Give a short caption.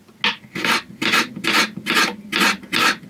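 Kitchen knife slicing frozen bell pepper into thin strips on a plastic cutting board.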